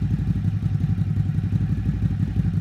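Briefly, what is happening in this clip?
Ducati Hypermotard 950's 937 cc L-twin idling steadily through an SC Project S1 slip-on muffler, with no revving.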